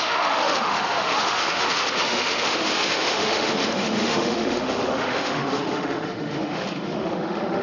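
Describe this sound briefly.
MiG-29 fighter's twin RD-33 turbofan engines at takeoff power as the jet climbs out and passes overhead.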